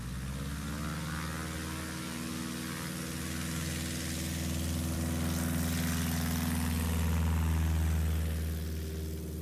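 A light taildragger plane's piston engine and propeller run up to high power as it rolls across a grass strip. The sound grows louder as it passes close, peaking about seven and a half seconds in, then fades as it moves away.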